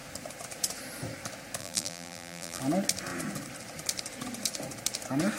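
Typing on a laptop keyboard: faint, irregular key clicks.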